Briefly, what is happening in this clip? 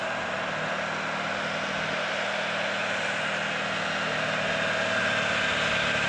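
Scania 4-series V8 diesel truck pulling a heavy oversize-load trailer, its engine working under load. The engine note steps up and down in pitch several times and grows steadily louder as the truck approaches.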